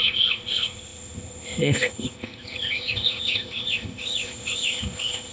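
Small birds calling in a quick run of short, swooping chirps, while an insect's thin, high, steady buzz comes and goes twice.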